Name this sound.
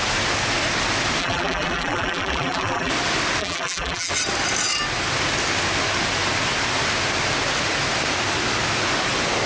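background noise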